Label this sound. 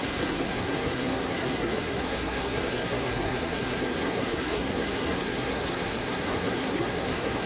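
machine drone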